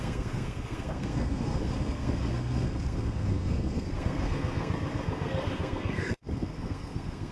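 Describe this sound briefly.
Motorcycle engine running as the bike is ridden, heard from the rider's seat.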